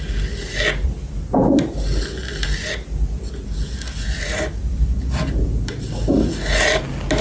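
Metal scraper tool rasping along the edge of a moulded kinetic sand figure in several short strokes, shaving off loose sand, the strokes loudest about one and a half seconds in and near the end.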